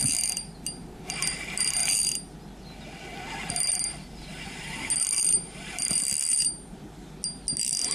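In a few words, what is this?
fishing reel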